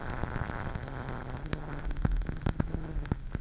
Woodwick crackling candle.